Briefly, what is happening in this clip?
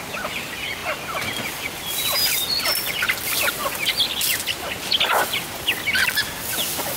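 Chickens clucking.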